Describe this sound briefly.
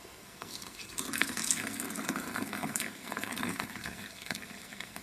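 Milk poured from a jug into a small glass, a liquid stream trickling and splashing into the glass.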